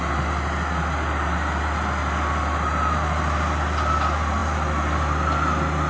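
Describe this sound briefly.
Wheel loader's diesel engine running steadily under load as the machine works through a rocky riverbed.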